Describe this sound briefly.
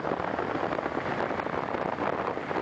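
Honda CB1300 motorcycle riding at a steady cruising speed: a constant rush of wind and road noise with the engine running beneath it.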